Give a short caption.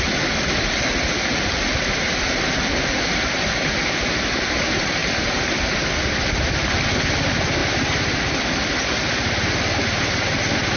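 Steady rushing outdoor background noise.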